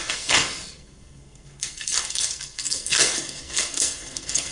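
Plastic wrapping of processed cheese slices crinkling as the pack is handled and the film is peeled off a slice, in short irregular crackles.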